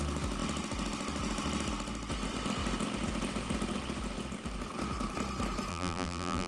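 Saito FA-120R3 three-cylinder four-stroke glow radial model engine running steadily on a test stand, with its propeller turning.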